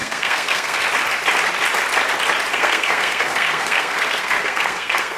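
Audience applauding, a dense clapping that starts all at once and dies away near the end.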